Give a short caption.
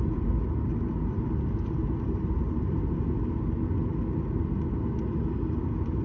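Cabin noise of a Boeing 737-900 taxiing: the CFM56 engines running steadily at taxi power under a deep rumble from the wheels and airframe, with a faint steady whine on top.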